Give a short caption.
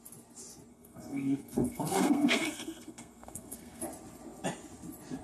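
A Shiba Inu puppy and a dachshund play-fighting.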